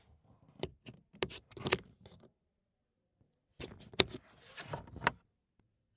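A car's built-in rear-door window sunshade being pulled up out of the door sill and hooked in place: two short runs of plastic clicks and rattles, the second about three and a half seconds in.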